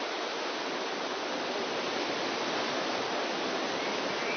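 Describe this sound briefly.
Ocean surf: swell waves breaking and washing up the beach, a steady rush of water that rises and falls slowly in loudness.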